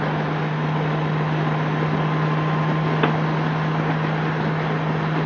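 Steady wind and road noise with a constant low drone, as picked up by a helmet camera or intercom microphone while riding at an even speed; a faint click about three seconds in.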